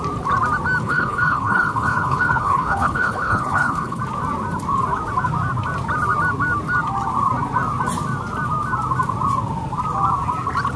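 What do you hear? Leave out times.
Zebra doves (perkutut) cooing in a dense run of short, trilled, rising-and-falling coos, several voices overlapping at slightly different pitches.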